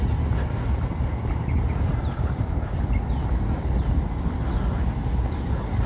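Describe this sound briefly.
Insects droning steadily at two high pitches, with short bird chirps scattered throughout, over a constant low rumble.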